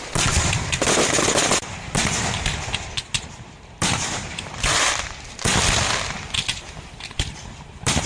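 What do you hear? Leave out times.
Aerial fireworks display.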